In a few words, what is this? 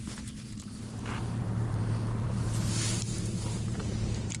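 boat motor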